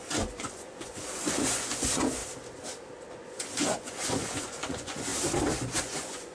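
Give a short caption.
Cardboard boxes being handled and stacked on shelving: irregular thumps and knocks as boxes are set down.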